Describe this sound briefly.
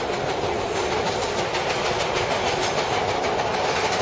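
Vintage R7A subway car running along the track, heard from inside the car: a steady, loud, unbroken noise of wheels on rail and car body.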